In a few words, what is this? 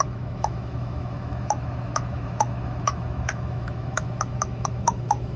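clock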